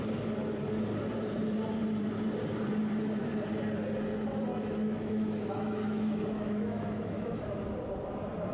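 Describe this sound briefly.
Racing outboard motors on the kyotei boats running at full throttle as the field races past, several engines blending into one loud, steady drone that shifts a little in pitch.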